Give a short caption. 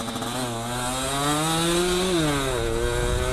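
Yamaha F1Z R 110 cc single-cylinder two-stroke engine under way, revving up and easing off over and over as the bike is ridden through tight turns.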